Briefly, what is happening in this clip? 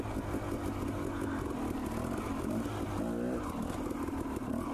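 Dirt bike engine running hard under riding load.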